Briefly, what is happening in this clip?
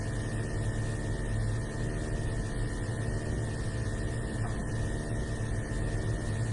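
Steady electrical hum, with a thin, steady high tone above it.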